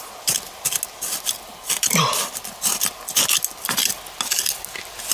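A small metal blade scraping and prying in dry, stony soil: irregular gritty scrapes and sharp clicks as it digs around a buried lump.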